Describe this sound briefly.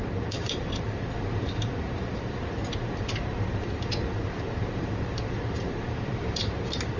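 Small clicks and taps of a plastic CD drive mechanism and its wires being handled and fitted by hand, a few at a time, over a steady low hum.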